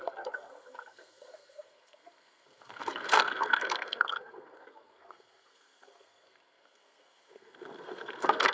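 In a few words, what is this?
scuba bubbles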